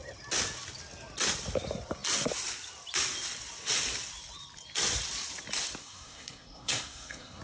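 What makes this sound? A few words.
taps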